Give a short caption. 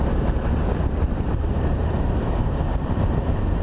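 Honda XRE300's single-cylinder four-stroke engine running steadily while riding on a dirt road, mixed with heavy wind buffeting on the camera microphone.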